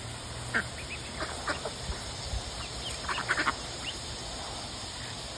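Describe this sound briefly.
Ducks quacking in short, separate calls.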